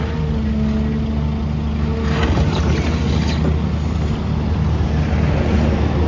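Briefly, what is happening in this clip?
XCMG XE265CT excavator's diesel engine running steadily.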